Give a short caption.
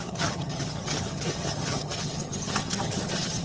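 Plastic zip-top bag crinkling in irregular bursts as the powder mixture inside is shaken and kneaded by hand.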